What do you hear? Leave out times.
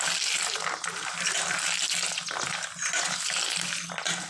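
A hand squeezing and mashing pomegranate seeds in a steel plate to press out their juice: irregular wet squishing and crackling, with fingers rubbing and knocking on the metal plate.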